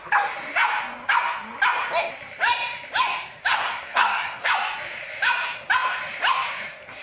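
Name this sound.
dog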